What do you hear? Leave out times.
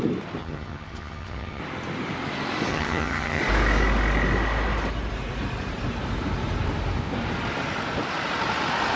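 Jet airliner engine noise in several edited segments.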